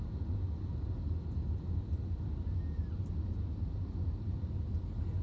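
Cabin noise of an Airbus A320 on final approach, heard from a seat over the wing: a steady low rumble.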